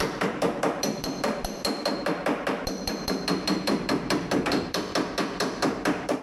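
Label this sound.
hammer, angle grinder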